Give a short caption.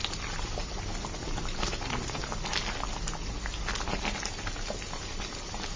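Thick jauzi halwa mixture, with ghee just added, boiling hard in a kadhai: a steady crackle of many small bubbles popping.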